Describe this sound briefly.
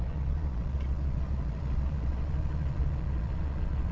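Cummins ISX diesel engine of a 2008 Kenworth W900L running steadily at low revs, heard from inside the cab as the truck pulls away.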